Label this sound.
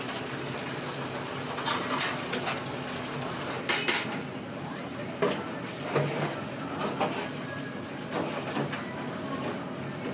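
tongs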